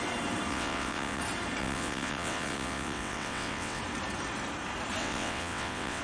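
Freight train of covered hopper wagons rolling past at steady speed: a steady rumble of steel wheels on the rails.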